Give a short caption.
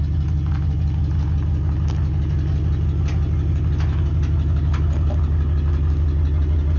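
Vintage Ford pickup's engine running at a steady idle.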